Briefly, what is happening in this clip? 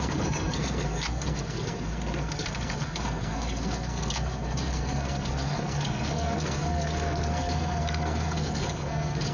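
Lada Niva driving slowly over a rutted dirt track, heard from inside the cabin: the engine's low steady drone with scattered knocks and rattles from the body over bumps.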